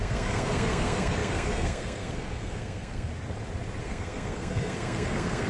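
Sea waves washing onto the beach, the surf swelling in the first two seconds and again near the end, with a low rumble of wind on the microphone.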